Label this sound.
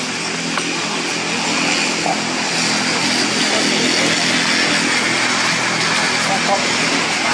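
vehicle engine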